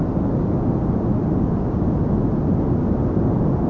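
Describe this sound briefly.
Airliner cabin noise in flight, heard from inside the cabin: a steady, even rumble of engines and rushing air, with no change.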